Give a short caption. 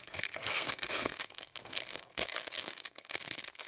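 Plastic and cellophane soap wrappers crinkling as hands handle wrapped bars of soap, in long stretches of crackling with brief lulls between them. Short clicks of hard soap bars knocking together come through the crinkling.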